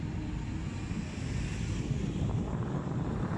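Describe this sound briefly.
Hong Kong double-decker tram running along its street tracks, heard from on board: a steady, loud rumble and rattle.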